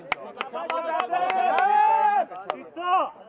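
Men's voices calling out and talking, including one long held call and a short call near the end, with several sharp knocks scattered through it.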